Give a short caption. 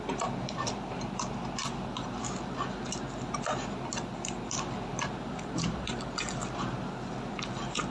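Slime being kneaded and pressed by hand, making irregular sharp clicks and pops, a few much louder than the rest.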